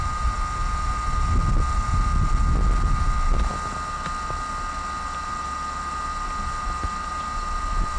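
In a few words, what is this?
wind noise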